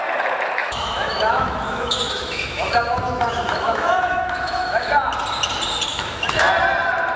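Basketball game in a sports hall: a ball bouncing on the court, with players' voices echoing around the hall.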